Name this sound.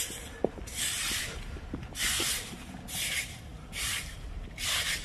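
footsteps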